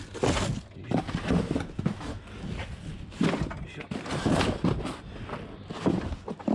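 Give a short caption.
Irregular thuds and knocks of delivery boxes being shifted and carried, with footsteps and a few longer noisy stretches of handling.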